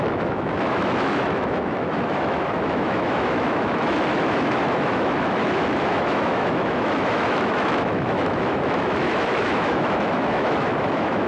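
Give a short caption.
Steady rush of wind over the microphone from a Yamaha YBR 125 motorcycle riding at road speed, with the bike's running and road noise blended into it. The noise stays even throughout.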